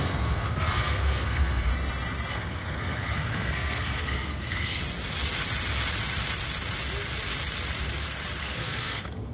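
Fiber laser cutting head cutting a steel H-beam: a steady hiss of the assist-gas jet and cut that starts suddenly and stops abruptly near the end, over a steady low machine rumble.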